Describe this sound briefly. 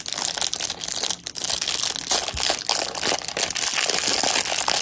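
Clear plastic wrapper crinkling and tearing as it is peeled off a stack of trading cards, with many small crackles running on without a break.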